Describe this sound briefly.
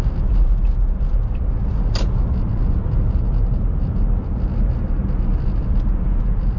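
Car driving: steady low engine and road rumble.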